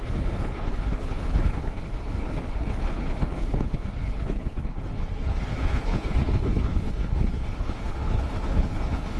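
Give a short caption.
Motorcycle running steadily at road speed, its engine mixed with wind rush on the microphone.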